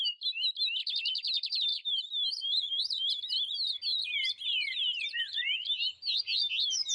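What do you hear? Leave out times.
Baderna track.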